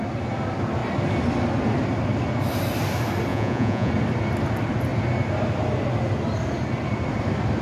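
Steady low rumble with hiss, the even background noise of a machine or a moving vehicle, with a brief louder hiss about two and a half seconds in.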